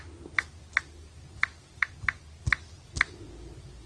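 Smartphone on-screen keyboard clicking as keys are tapped while typing a search: about nine short clicks at an uneven typing pace over a low hum.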